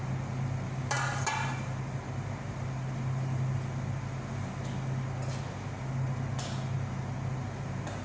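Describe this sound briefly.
Steady low hum of a kitchen range hood fan running over the stove. Irregular clinks and knocks of metal cookware and utensils are handled over it, a few ringing briefly.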